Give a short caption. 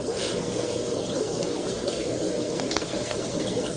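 Aquarium water running steadily: the continuous trickle and bubbling of tank filtration, with a few faint ticks.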